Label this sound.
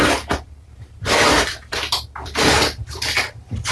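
handling noise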